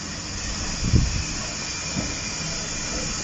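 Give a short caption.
Hudswell Clarke 0-6-0 saddle tank steam locomotive drifting slowly into the platform, a steady hiss of steam growing a little louder as it approaches.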